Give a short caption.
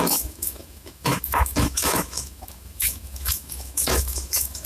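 Close-miked chewing and crunching of fried chicken and its crispy fried crumbs, eaten by hand with sambal: irregular sharp crackles and clicks.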